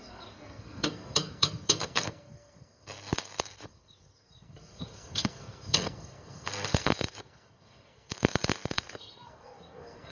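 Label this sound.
welding arc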